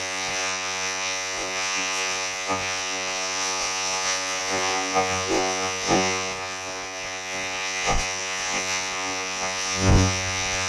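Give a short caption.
Minced meat (keema) sizzling in a frying pan, a steady hiss with scattered clicks and scrapes of a spatula against the pan.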